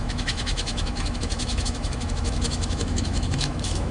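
A coin scratching the coating off a scratch-off lottery ticket in quick, evenly repeated strokes.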